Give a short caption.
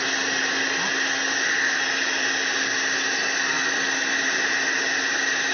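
Steady whirring of a fan or small electric motor.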